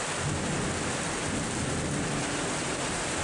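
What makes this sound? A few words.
thunderstorm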